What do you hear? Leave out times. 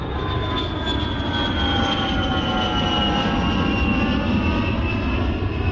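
Airplane engine whine over a steady rumble, the whine sliding slowly down in pitch.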